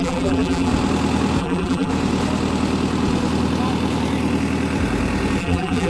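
A ferry boat's engine running steadily under way, a low, even drone with a fast pulsing beat.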